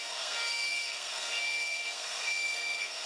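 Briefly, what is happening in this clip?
Vertical bandsaw cutting through a cast iron bar.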